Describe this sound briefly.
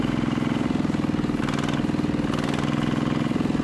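Motor running steadily with a low hum.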